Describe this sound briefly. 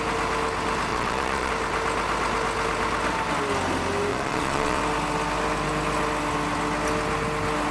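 Engine of the crane working over the lock, running steadily under load.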